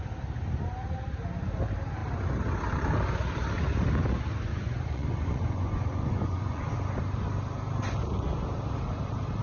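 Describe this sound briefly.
A road vehicle on the move: steady low engine and road rumble.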